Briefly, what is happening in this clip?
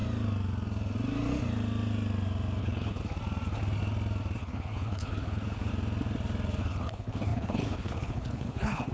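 Dirt bike engine running at low revs on a steep downhill trail, its pitch rising and falling as the throttle is worked, with knocks and rattles from the bike over the rough ground.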